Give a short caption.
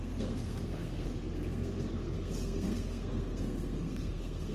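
Dodos, a pole-mounted chisel, chopping and prying at the frond bases of a young oil palm during pruning: irregular sharp strikes and cracks over a steady hiss and low rumble.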